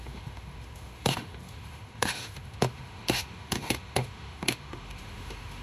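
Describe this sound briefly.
A metal ladle knocking and scraping against the bowl and the pot as boiled chicken is pushed into simmering mushroom broth.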